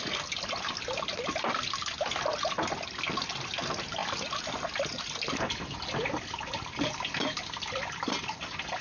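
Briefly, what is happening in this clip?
Water running from a bamboo pipe and splashing into a metal basin while a small pot is rinsed under the stream.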